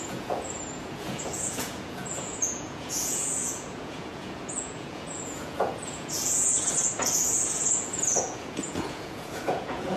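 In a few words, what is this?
marmoset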